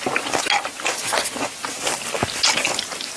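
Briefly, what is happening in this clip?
Close-miked eating: chewing and crunching of jajang noodles and kkakdugi radish kimchi, with scattered sharp clicks and smacks.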